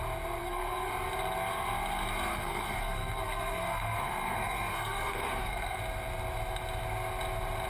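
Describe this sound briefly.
Ferrari 458 Challenge's mid-mounted V8 heard from inside the cockpit under hard driving.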